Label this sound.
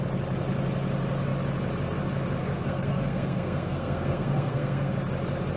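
diesel engine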